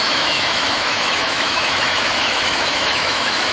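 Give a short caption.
Steady outdoor background hiss with faint short high chirps now and then.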